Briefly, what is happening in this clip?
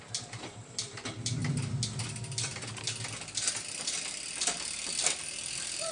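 Mountain bike's Shimano SLX 12-speed drivetrain turned by hand: chain running over the cassette and chainring, with many irregular sharp clicks.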